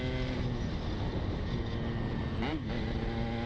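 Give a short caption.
Yamaha RX-King two-stroke single-cylinder motorcycle engine pulling hard under way. Its pitch climbs and drops back again and again as the gears change, over a steady rush of wind. The engine has just been repaired after seizing and is running on a replacement cylinder block.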